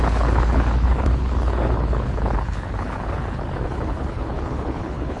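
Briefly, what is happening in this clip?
Outdoor traffic ambience: a steady low rumble of passing road traffic.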